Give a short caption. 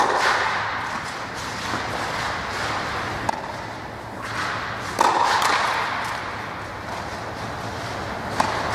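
Tennis balls struck with rackets in a practice rally.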